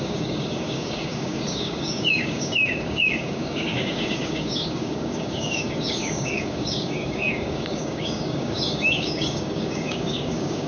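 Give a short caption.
Outdoor birds chirping and calling on and off over a steady low background hum.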